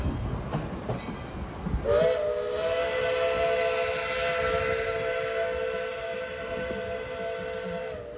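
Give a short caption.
Steam locomotive's chime whistle.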